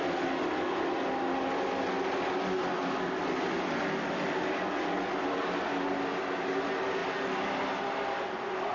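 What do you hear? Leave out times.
Several dirt-oval race trucks running hard around the track together. Their engine note rises and falls as the pack goes through the turns and down the straights.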